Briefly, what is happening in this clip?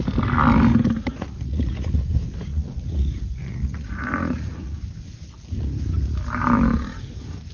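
American bison calling in a herd.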